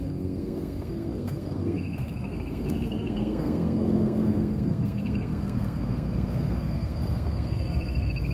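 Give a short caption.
Insects calling in rural vegetation: a steady high-pitched drone throughout.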